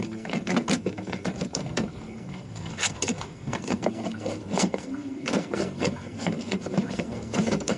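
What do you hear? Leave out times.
Construction work on vinyl soffit.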